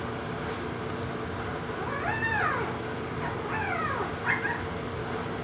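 Boston Terrier puppies just under five weeks old whining: one high whine that rises and falls about one and a half seconds in, then a few shorter falling whines around three and a half seconds in, over a steady background hum.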